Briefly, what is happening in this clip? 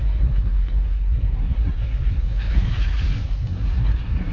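Wind buffeting the microphone of a GoPro on a moving bicycle: a loud, steady low rumble that flutters in level.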